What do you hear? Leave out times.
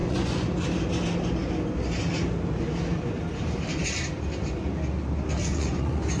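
Steady rumble of passing road traffic.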